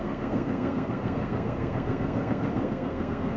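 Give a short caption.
Tobu Railway 8000 series electric trains running, in three cuts. First a train passes a level crossing with the crossing bell ringing.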